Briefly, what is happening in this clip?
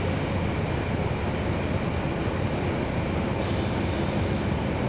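Cummins ISL9 diesel engine of a 2011 NABI 40-foot transit bus running steadily, heard from inside the bus.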